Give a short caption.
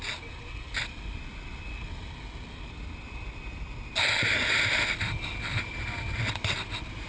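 Jump plane cabin noise with knocks and rustling as skydivers shift toward the open door.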